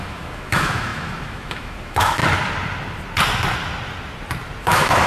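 Volleyballs being struck and landing on a hardwood court: four sharp smacks about a second or so apart, each echoing around a large gym.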